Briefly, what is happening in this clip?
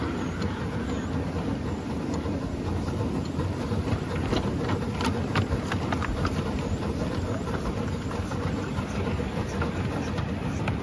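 Small Exmoor-built steam locomotive running along a light railway track: a steady low rumble from the engine and wheels.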